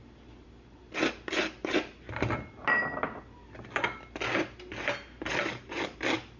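Butter knife spreading butter across a bagel half, a run of short rasping scrapes about two or three a second, starting about a second in with a brief pause midway.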